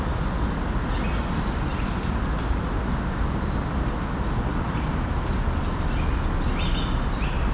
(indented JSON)
{
  "title": "Maintenon, France - Quiet forest",
  "date": "2016-12-24 09:57:00",
  "description": "Very quiet ambiance in a forest during a cold winter morning and two trains crossing.",
  "latitude": "48.59",
  "longitude": "1.59",
  "altitude": "137",
  "timezone": "Europe/Berlin"
}